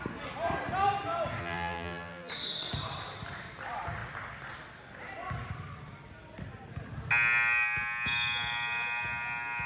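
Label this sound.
buzzer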